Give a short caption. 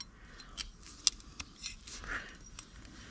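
Hoof nippers cutting through a horse's front hoof wall during a trim: about six sharp snips at uneven intervals, with quieter scraping of horn between them.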